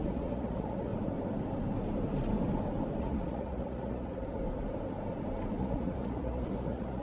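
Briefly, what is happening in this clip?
Steady road noise of a car driving at speed, heard from inside the cabin: tyre roar on the pavement and the engine's low hum, holding even throughout.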